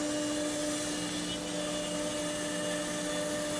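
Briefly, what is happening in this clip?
Multicam MG205 CNC router running with a steady mechanical whine made of several steady tones.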